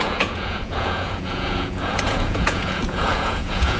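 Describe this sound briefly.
Hardtail mountain bike rolling fast down a rough dirt trail: tyre noise with a dense, irregular rattle of chain and frame knocking over roots and bumps, over a low rumble.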